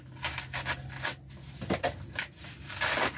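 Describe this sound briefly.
Dry corn husks being torn and stripped from the ears by hand.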